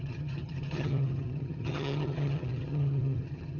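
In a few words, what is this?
car engine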